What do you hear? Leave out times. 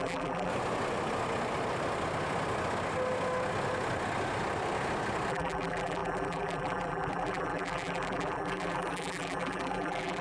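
A procession of farm tractors driving past at close range, their diesel engines running loud and steady.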